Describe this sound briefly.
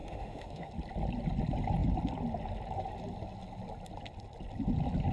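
Underwater ambient sound picked up by a camera on a reef.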